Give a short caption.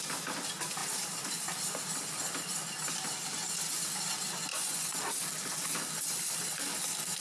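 A wooden spatula stirs and scrapes through minced beef and chopped tomatoes sizzling in a large aluminium pot.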